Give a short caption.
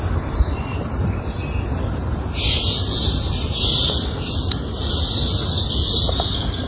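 Outdoor woodland ambience.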